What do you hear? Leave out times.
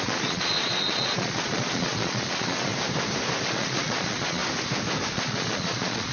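Many metal disc shakers (patangomes) of a congada Moçambique group shaken together in rhythm, a loud dense steady rattle.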